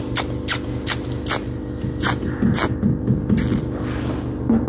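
A person making repeated kissing sounds with pursed lips to call a cat: sharp little smacks, about two to three a second, that pause about three seconds in and start again near the end.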